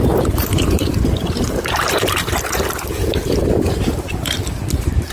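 Wind rumbling on the microphone, with scattered sharp clicks and a brief rustle about one and a half seconds in.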